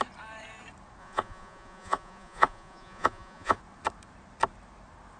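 Kitchen knife chopping on a plastic cutting board: eight sharp knocks at an uneven pace of about two a second, stopping near the end.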